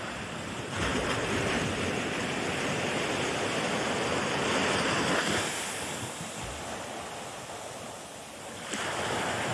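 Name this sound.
ocean waves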